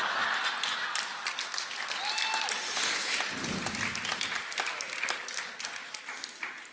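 Audience applauding after a punchline: dense clapping that is loudest at first and fades away over several seconds.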